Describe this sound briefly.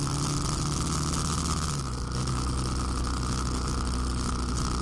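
Honda Transalp twin-cylinder motorcycle engine running at a steady cruise under wind and road noise.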